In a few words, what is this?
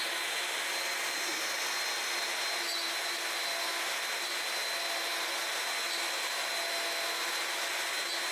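CNC router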